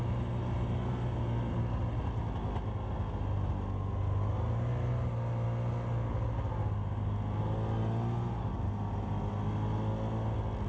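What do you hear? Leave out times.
Snowmobile engine running under throttle while ploughing through deep, unpacked snow, its pitch rising and falling a few times as the throttle is worked.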